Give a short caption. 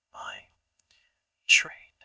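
A man whispering close to a microphone in short, hissy bursts, about six of them, with silence between. The loudest comes just before the midpoint.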